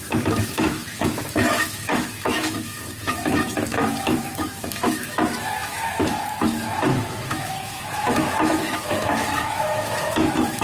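Spice-coated boiled eggs frying in hot oil in a pan, with a steady sizzle, while a wooden spatula turns and rolls them, giving frequent irregular clicks, knocks and scrapes against the pan.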